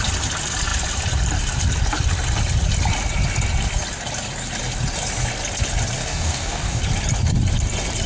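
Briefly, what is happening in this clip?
Water pouring steadily from a large plastic bucket through a cotton t-shirt filter into the feed bucket of a gravity-fed drip irrigation kit, which is being filled all at once.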